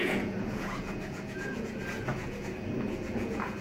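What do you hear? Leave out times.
Small carving knife scraping and shaving a block of raw meerschaum.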